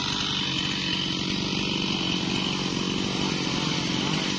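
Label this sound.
chainsaw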